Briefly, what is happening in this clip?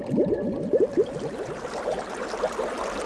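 Shallow stream water gurgling and babbling with many quick bubbling notes.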